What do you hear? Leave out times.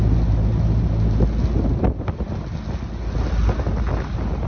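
Outdoor air-conditioning condensing unit running, with a steady low electrical hum and a rushing airflow noise.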